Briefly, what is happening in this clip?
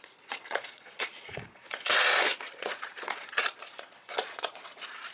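Cardboard parcel box being picked at and torn open by hand: scattered scratches and crinkles.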